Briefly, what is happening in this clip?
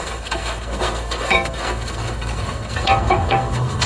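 Socket ratchet clicking, with metal clinks and knocks of tools and brake parts as the front brake caliper carrier bolts are undone.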